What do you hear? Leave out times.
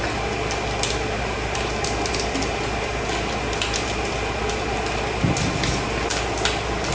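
Light, scattered clicks and crinkles of a small plastic candy packet being handled at a table, over a steady low room hum.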